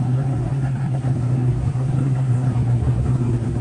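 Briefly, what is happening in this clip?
A vehicle engine running steadily, a low drone that holds nearly level throughout with only slight shifts in pitch.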